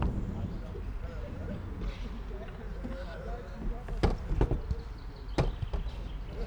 Stadtwald Köln - half pipe, skater
Skater at half pipe Stadtwaldrampe, city forest park Köln
(Sony PCM D50, Primo E172)
Nordrhein-Westfalen, Deutschland